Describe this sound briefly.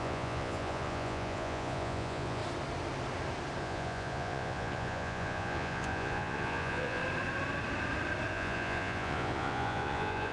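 Electric traction motors of a Line 15 monorail train (Bombardier Innovia Monorail 300) whining over a steady rushing noise.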